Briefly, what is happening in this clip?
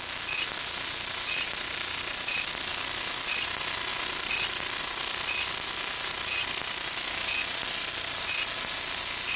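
Steady hiss of a small camera's own microphone hanging from a kite.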